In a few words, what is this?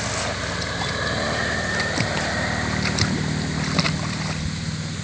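motor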